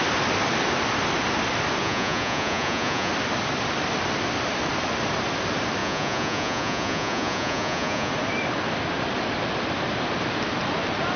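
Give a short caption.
Mountain waterfall cascading down a rocky stream bed: a steady, even rush of water.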